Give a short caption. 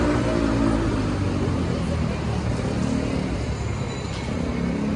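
City street traffic.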